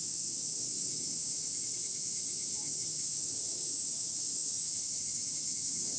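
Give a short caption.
Cicada chorus: a steady, high-pitched drone-like hiss that holds an even level throughout, with a faint low murmur underneath.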